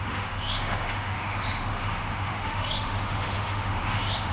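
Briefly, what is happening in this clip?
Diesel locomotive engine drone, low and steady, growing louder as the locomotive approaches.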